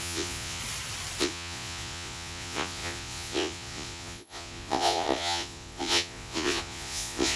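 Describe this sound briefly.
Metal spatula stirring and scraping shredded sweet potato around a wok, over a steady sizzle and bubbling and a low hum.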